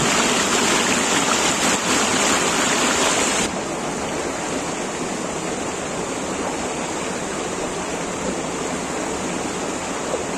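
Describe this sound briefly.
Rushing water of a river running over rocks into a bathing pool.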